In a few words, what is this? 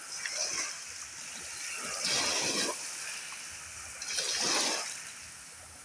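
sea waves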